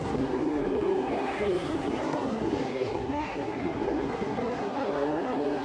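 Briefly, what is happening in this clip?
Engines of 650 cc autocross special crosser buggies racing, revving up and down with the throttle.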